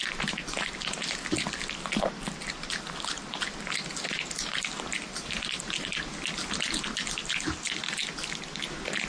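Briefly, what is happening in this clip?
Maltese dog gnawing a dog chew stick.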